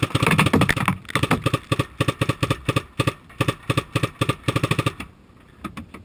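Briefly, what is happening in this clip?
Paintball marker firing rapidly in two bursts.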